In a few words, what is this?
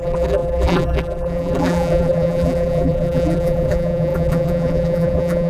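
van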